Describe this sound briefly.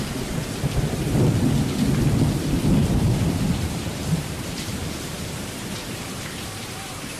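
Steady rain with low rolls of thunder.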